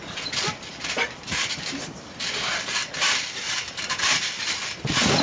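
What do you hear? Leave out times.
Scuffling, rubbing and irregular thumps of two people wrestling on a trampoline mat.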